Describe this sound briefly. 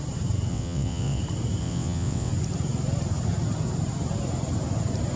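Steady outdoor background noise: a constant low rumble with an even hiss over it.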